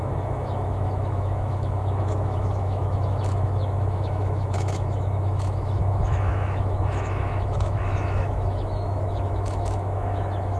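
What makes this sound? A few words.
crow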